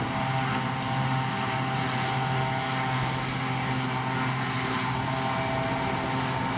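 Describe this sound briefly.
John Deere 6810 self-propelled forage harvester running at working speed while chopping grass, a loud, steady machine hum with a few strong steady tones.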